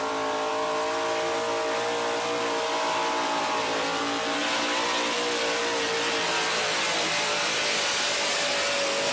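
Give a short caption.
Ford F-series pro street four-wheel-drive pulling truck pulling a weight-transfer sled at full throttle. The engine runs loud at high revs, its pitch rising and dipping as it works down the track.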